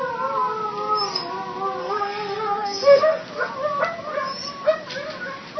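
Husky 'talking': a long wavering howl that slowly falls in pitch, then a louder sharp call about three seconds in, followed by a string of short rising-and-falling woo sounds.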